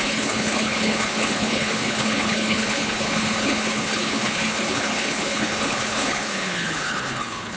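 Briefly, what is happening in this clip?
Electric stand mixer running steadily, its wire whisk whipping non-dairy cream in a stainless steel bowl.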